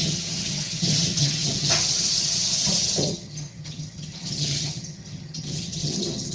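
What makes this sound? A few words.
water tap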